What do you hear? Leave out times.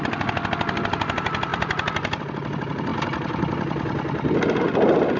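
Single-cylinder diesel engine of a Kubota two-wheel walking tractor, running steadily with a fast, even chug as it pulls a loaded trailer through mud.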